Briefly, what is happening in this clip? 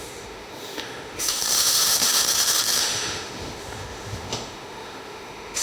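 Two tack welds with a MIG welder.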